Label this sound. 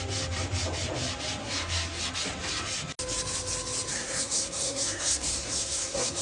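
sandpaper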